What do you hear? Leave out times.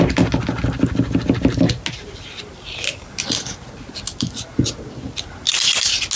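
Paint pen tapping and scratching against a paper plate in several short runs of quick clicks. The pen is not flowing right and is acting up.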